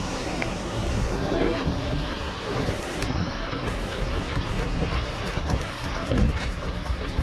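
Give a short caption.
Wind buffeting the microphone over the wash of surf breaking on a rocky shoreline: a steady rushing noise with no pauses.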